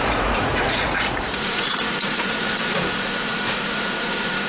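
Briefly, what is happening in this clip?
Scattered metallic clinks and taps of steel casing bolts and a wrench being handled and fitted into a pump volute.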